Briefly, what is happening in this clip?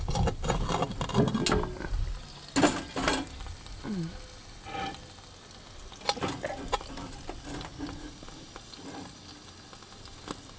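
Irregular clinks, scrapes and knocks of a cast-iron camp Dutch oven and its coal-covered lid being handled. The sounds come in clusters, with short quieter gaps between them.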